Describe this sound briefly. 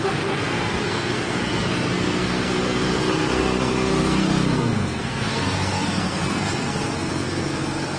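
A motor vehicle engine running steadily.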